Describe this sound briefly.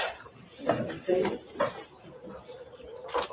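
Metal handcuffs and restraint chains clinking in irregular sharp clicks as they are put on and locked at the wrists, with low murmuring voices and shuffling around them.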